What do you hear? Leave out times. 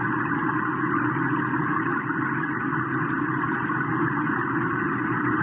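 Steady muffled rumble and hiss of a swimming pool heard underwater.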